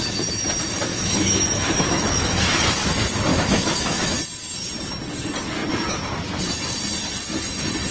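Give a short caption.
Freight train of covered hopper cars and a centerbeam flatcar rolling past, its steel wheels running on the rails with a thin squeal at times. The sound dips briefly a couple of times as the cars go by.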